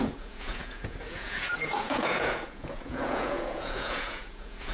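Rice cooker being opened with a sharp click, then its inner pot clattering as it is lifted out and set down on a counter about two seconds in.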